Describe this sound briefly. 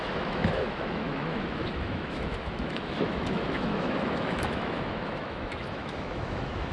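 Wind buffeting the microphone over water slapping against a small aluminium boat.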